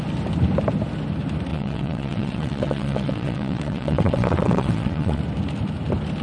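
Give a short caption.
A car driving on wet streets in the rain: a steady low rumble of road and engine noise with rain, and several louder swishing swells as tyres or passing traffic go through the wet.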